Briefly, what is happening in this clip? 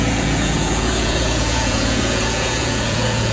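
Steady low mechanical hum running evenly, with no strokes or changes.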